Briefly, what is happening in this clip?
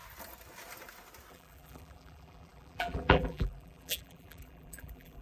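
Fork beating eggs in a glass bowl.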